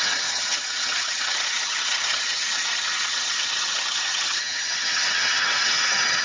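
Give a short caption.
Belt sander running, with the cleaver's wooden handle scales and steel tang pressed against the abrasive belt to grind them flush.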